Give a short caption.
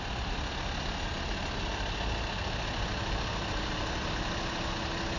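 Audi A3 2.0 TDI four-cylinder turbodiesel with a Stage 1 remap and sport exhaust, heard right at the tailpipes while driving.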